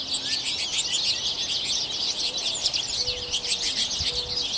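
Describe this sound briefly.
A large flock of American goldfinches twittering and chattering without pause, many high calls overlapping, with a few low rumbles now and then.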